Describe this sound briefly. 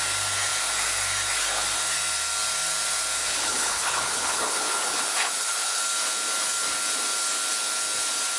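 Pressure washer spraying water onto a truck's soapy tyre and chrome wheel.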